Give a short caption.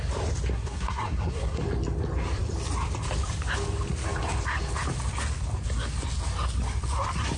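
American bully puppies making short, scattered yips and grunts as they play-bite at an adult male bully's face, with a dog panting.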